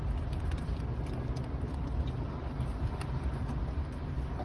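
A steady low rumble, with a few faint, soft clicks from a lurcher licking and mouthing a frozen raw rabbit.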